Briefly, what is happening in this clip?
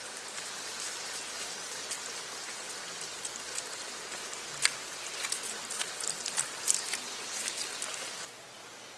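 Steady hiss of running water from a small stream.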